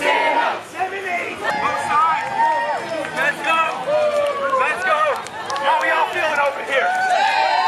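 Crowd of people, with many voices talking and calling out at once.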